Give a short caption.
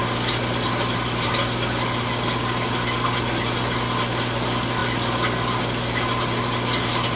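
Steady rush and bubbling of aquarium water circulation, with a constant low electrical hum from the pump or filter motor. A few faint clicks break through.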